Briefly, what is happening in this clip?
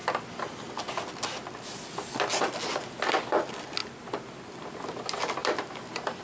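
Plastic snap clips of a Gateway ZX4300 case clicking and cracking as a pry tool works along the seam, a run of irregular sharp clicks with short gaps between them.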